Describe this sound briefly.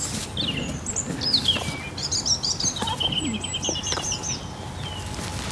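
Small songbirds singing faintly, with several short runs of quick high repeated notes and scattered chirps, over a low steady rumble.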